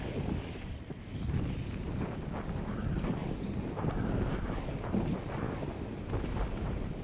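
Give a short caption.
Wind rushing over a helmet-mounted camera's microphone as a mountain bike descends at speed, with the tyres rumbling over dirt and gravel and the bike rattling over bumps.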